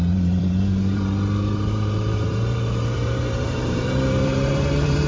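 1976 MGB's turbocharged four-cylinder engine pulling hard under boost with its wastegate zip-tied shut, the pitch rising steadily as the car accelerates.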